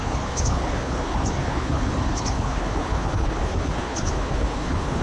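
Outdoor ambience: a steady low rumble and hiss, with short, high-pitched double chirps about once a second, five in all.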